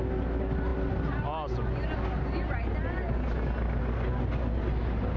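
Keyboard instrument holding a sustained chord that stops about a second in. After it comes street noise: people talking over a steady traffic rumble.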